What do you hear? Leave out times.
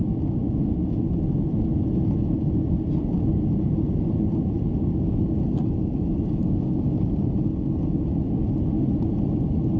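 Steady cabin rumble of a Boeing 767 in its climb: engine and airflow noise heard inside the passenger cabin, even and deep with no change in level.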